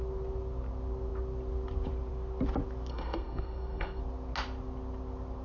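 A drinking glass being handled and sipped from: a few light clicks and taps, the sharpest about four seconds in, over a steady low hum.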